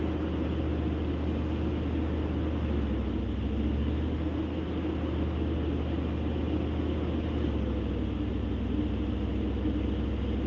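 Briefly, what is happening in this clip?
Hitachi EX3600-6 hydraulic mining excavator working, heard up close on its deck: a loud, steady drone of its diesel engine and hydraulics. The engine note shifts slightly a few times as the machine moves.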